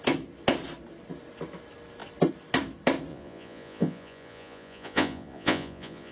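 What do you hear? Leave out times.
Wooden hand plane body being chopped out with a chisel struck by a mallet: about two dozen sharp, irregular knocks, often in quick pairs, as a screw hole is cut through and cleared.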